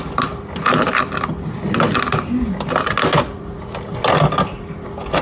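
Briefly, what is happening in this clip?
Modified Miele toy washing machine washing a wet plush turtle.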